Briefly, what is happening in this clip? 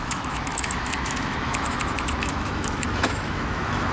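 Superbike riding at speed, heard from the rider's helmet camera.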